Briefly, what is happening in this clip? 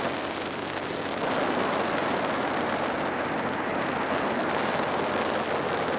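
Steady wind rush over the microphone of a Suzuki SV650 at road speed.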